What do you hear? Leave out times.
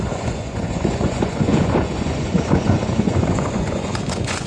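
Highballin ground fountain firework spraying sparks: a steady hiss with crackling throughout.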